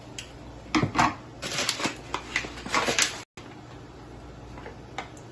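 A glass blender jar and its plastic lid being handled and set on a kitchen counter: several short knocks and clinks, the first with a dull thump, then the sound cuts off sharply about three and a half seconds in, leaving quiet room tone.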